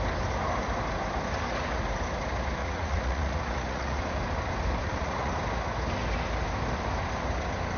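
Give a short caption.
Steady outdoor background noise like road traffic.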